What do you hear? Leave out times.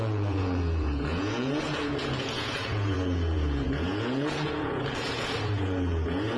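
Audi S3 8V's turbocharged 2.0-litre four-cylinder, APR Stage 2 tuned, revved again and again through an ARMYTRIX aftermarket exhaust.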